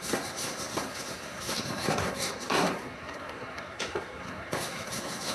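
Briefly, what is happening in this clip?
Hand wire brush scrubbed quickly back and forth over a welded aluminium plate, in three runs of scratchy strokes with a few sharp knocks between them.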